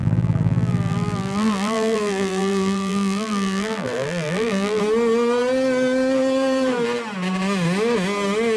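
Enduro dirt bike engine revving hard under load on a steep climb. Its high note wavers up and down as the throttle is worked. The note starts lower and pulsing, breaks and dips about four seconds in, then climbs and holds high again.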